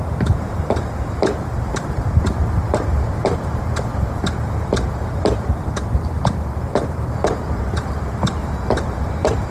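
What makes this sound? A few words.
footsteps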